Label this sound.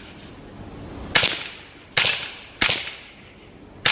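air rifle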